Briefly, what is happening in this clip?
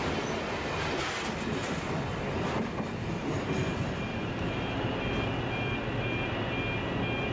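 Loaded grain hopper wagons of a freight train rolling past at speed, wheels clacking and rattling over the rail joints.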